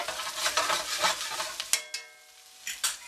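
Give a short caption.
Diced potatoes and onions sizzling in melted butter in a stainless steel skillet, with a utensil scraping and clicking against the pan as they are stirred.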